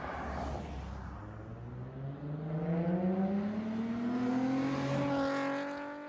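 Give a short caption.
Nissan 350Z's 3.5-litre V6 through a Tomei aftermarket exhaust, accelerating hard past.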